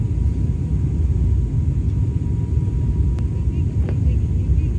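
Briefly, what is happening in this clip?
Steady low roar of a turboprop airliner's cabin in flight, with a thin constant whine running through it.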